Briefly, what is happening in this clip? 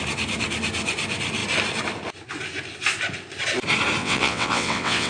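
A car steering wheel being scrubbed and rubbed down by hand, fast back-and-forth strokes.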